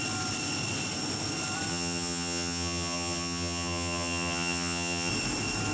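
Steady turbine whine and rush from the parked Boeing 747-400's auxiliary power unit, with several high, unchanging tones over the noise and a few fainter tones that shift in pitch now and then.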